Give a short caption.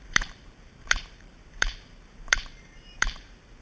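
Chainsaw chain being sharpened with a PFERD CS-X filing guide, which files the cutter and raker together.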